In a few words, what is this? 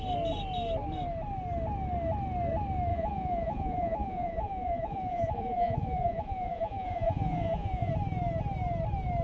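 siren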